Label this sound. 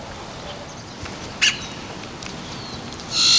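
bird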